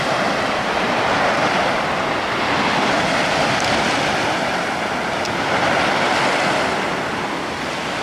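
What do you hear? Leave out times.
Small sea waves lapping and washing on a sandy shore.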